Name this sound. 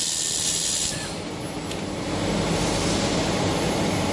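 laser welder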